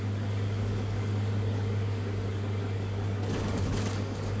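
Steady low hum of a car's engine and road noise heard from inside the moving car, with a short hiss about three and a half seconds in.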